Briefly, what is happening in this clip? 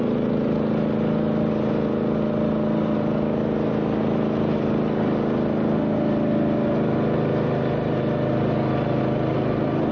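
Honda GX390 single-cylinder engine of a BCS 740 two-wheel tractor running steadily under load while driving a flail mower.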